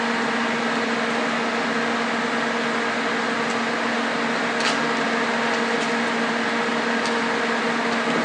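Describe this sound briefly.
A steady low hum.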